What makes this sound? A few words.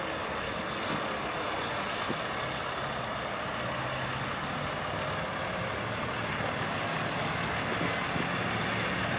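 tractor engine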